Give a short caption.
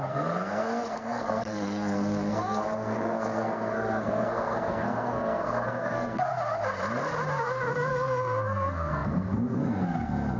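Drift car sliding with tyres squealing, its engine revving up and down over and over as the throttle is worked through the slide.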